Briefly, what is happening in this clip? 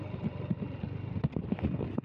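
Motorcycle engine heard from the rider's seat while riding.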